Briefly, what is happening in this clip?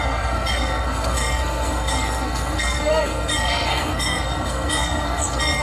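GE AC44i diesel-electric locomotives running as they haul a loaded freight train slowly toward the listener, a steady low rumble.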